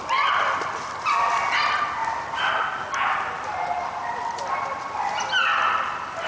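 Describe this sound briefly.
A pack of deer hounds baying in chase, several voices overlapping.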